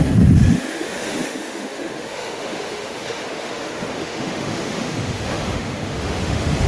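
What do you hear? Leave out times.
Ocean swell surging and breaking on a rock ledge, with wind buffeting the microphone in heavy gusts.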